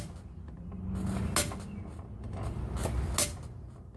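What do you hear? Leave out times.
Mini sledgehammer striking the top of an 8-foot steel grounding rod, driving it into the ground: a handful of sharp metal-on-metal strikes, unevenly spaced.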